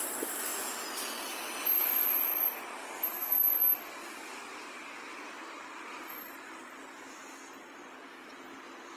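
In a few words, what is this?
trolleybus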